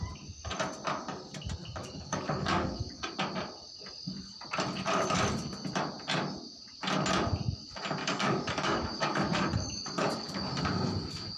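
A steady high trill of night insects such as crickets, with irregular rustles and knocks of close handling on top.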